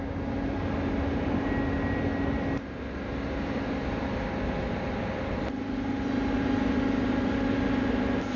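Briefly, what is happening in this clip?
Railway station platform ambience: a steady low rumble with an electrical hum that holds a few steady tones.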